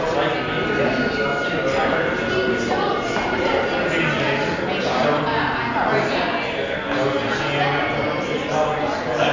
Robert Colescott opening at the Prescott College Art Gallery